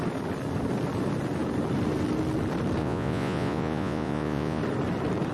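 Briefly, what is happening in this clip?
Kawasaki Ninja 400 parallel-twin engine running hard at track speed, heard from on board under heavy wind rush on the microphone.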